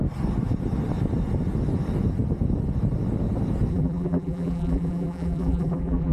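Wind buffeting the microphone of a rider on a moving bicycle: a steady, loud rush of noise, heaviest in the low end.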